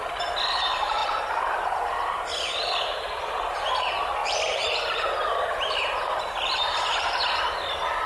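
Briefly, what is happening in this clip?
Many birds calling at once: a dense, continuous chatter of short overlapping calls and chirps.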